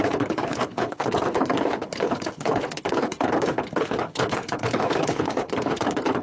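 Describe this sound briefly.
Hail and heavy rain pelting the car's roof and windshield, heard from inside the car: a dense, continuous clatter of sharp hits.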